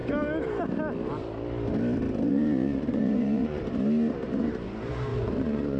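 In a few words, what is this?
dirt bike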